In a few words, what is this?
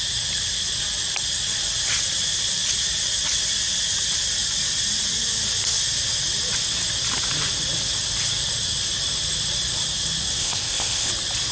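insects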